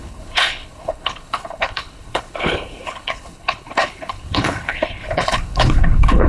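Small plastic clicks and taps from fingers fitting a part into the underside of an HP Pavilion g4 laptop, scattered irregularly. A low rubbing handling noise builds near the end and ends in a louder scrape.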